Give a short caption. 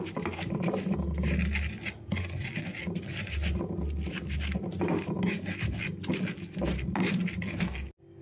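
Stone pestle grinding boiled chillies and seasonings on a flat stone mortar (cobek).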